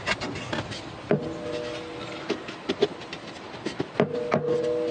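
Light handling clicks, then three sharp knocks, one about a second in and two close together near the end, each followed by a brief metallic ring: the thin steel axe head, cut from a tractor plough disc, being knocked against its wooden handle as it is fitted.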